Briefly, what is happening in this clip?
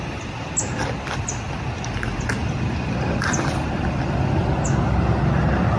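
Outdoor creekside ambience.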